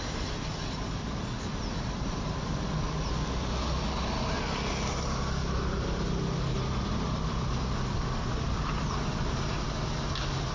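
A low, steady, distant vehicle rumble that swells a little around the middle.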